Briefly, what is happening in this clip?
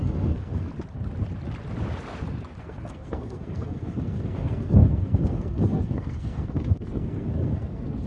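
Wind buffeting an outdoor microphone over open water: an unsteady low rumble that swells and fades, with faint voices in the distance now and then.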